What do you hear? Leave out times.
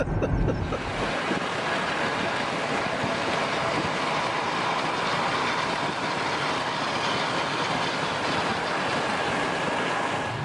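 Union Pacific diesel freight train coming out of a tunnel and running close past.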